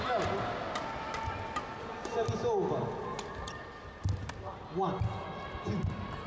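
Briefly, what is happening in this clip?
Badminton rally on an indoor court: sharp racket strikes on the shuttlecock, shoe squeaks on the court floor and footfalls. These play over crowd noise that slowly dies down as the point goes on.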